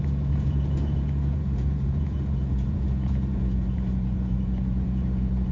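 1937 Dodge panel van's engine running steadily while the van drives along, heard from the cab as a loud, even, deep drone.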